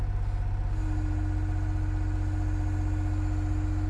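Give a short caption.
Excavator's diesel engine running steadily, heard from inside the cab while it lifts a cart hung from the bucket.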